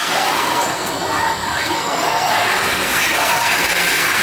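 Five-axis CNC router milling a workpiece: a steady noisy whir of the spindle and cutter, with motor tones that rise and fall as the axes move.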